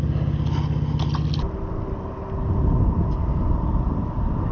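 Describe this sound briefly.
Boat motor running.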